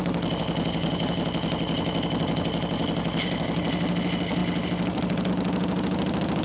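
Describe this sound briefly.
Harley-Davidson Shovelhead air-cooled V-twin running under way on a chopper, a steady, loud, lumpy exhaust beat with pitch dipping and recovering a few times as the throttle changes.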